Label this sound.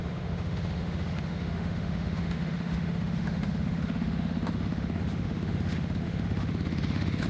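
engine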